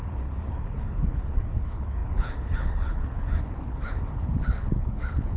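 A crow cawing repeatedly, about ten short caws at roughly two a second, starting a couple of seconds in, over a low rumble of wind on the microphone.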